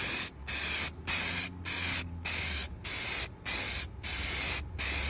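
Aerosol spray paint can spraying in short bursts of hiss, about two a second, each about half a second long.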